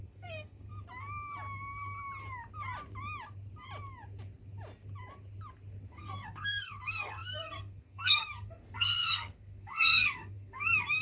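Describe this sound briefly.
Two-day-old kittens mewing: many short, high cries, each rising and falling in pitch. They thin out for a while.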